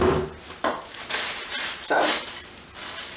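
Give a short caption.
A hand mixer's two metal wire beaters clinking against each other while being unwrapped from a crinkling plastic bag, in several short bursts.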